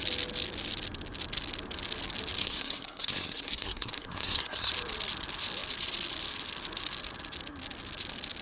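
Wind rushing over an action camera's microphone on a moving Piaggio MP3 350 scooter, a steady fluttering hiss. The scooter's single-cylinder engine runs underneath, its pitch drifting slightly with speed.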